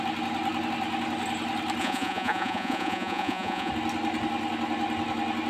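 Steady hum of running machinery made of several fixed tones, with a faint click about two and a half seconds in.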